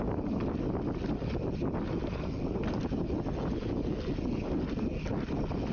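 Wind rushing over the microphone and a mountain bike's tyres rolling fast over a dirt trail, a steady rumbling noise, with scattered small clicks and rattles from the bike.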